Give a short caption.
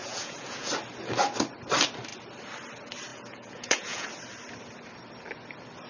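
Plastic clicks and rustles of Prismacolor art markers being picked out and handled.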